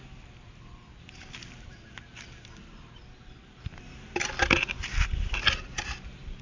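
A hand handling a wooden brick mould made of scrap boards, making a cluster of light knocks and scuffs a little past halfway through, over a faint steady high whine.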